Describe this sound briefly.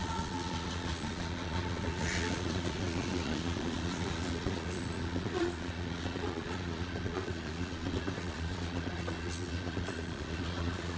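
A loaded coal train passing a road grade crossing.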